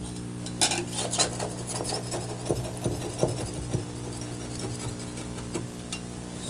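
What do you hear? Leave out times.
A small scraper blade scraping old caulk out of the joint between a bathtub rim and the wall tiles, cleaning the edge before it is resealed with silicone. It goes in runs of quick, short strokes with pauses between them.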